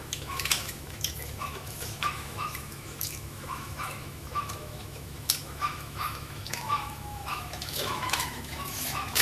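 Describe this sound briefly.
Close-miked eating sounds: a person chewing, biting and lip-smacking pieces of Indian barbecue food, with irregular wet mouth clicks over a faint low hum.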